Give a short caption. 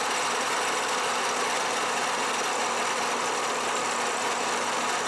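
Bridgeport milling machine's end mill taking one pass across a 1/4-inch water-hardening tool-steel drill rod.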